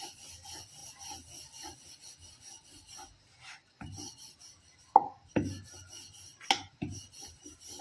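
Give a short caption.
Wooden rolling pin rolling back and forth over stuffed flatbread dough on a wooden rolling board: a quick, even run of rubbing strokes.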